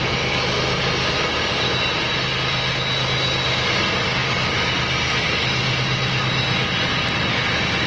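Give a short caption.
Canadian Pacific diesel locomotives working hard, hauling a loaded grain train up a mountain grade: a loud, steady, low thrumming engine drone.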